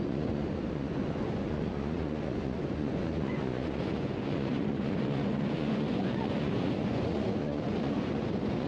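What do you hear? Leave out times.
Steady wind buffeting the microphone on the open deck of a moving tour boat, over the rush of bay water.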